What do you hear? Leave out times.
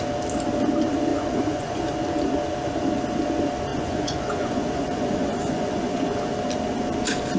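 Honeybees from a freshly installed package buzzing en masse on the hive's top frames: a steady hum with a few light clicks.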